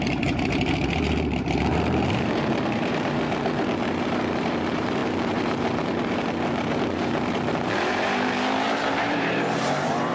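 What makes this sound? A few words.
race car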